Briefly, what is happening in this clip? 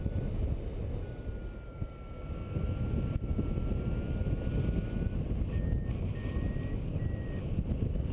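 Airflow rushing over the microphone during paraglider flight, with a flight variometer beeping above it: runs of short beeps that drift up and down in pitch, the sign of the glider climbing in lift, alternating with stretches of a steady lower tone.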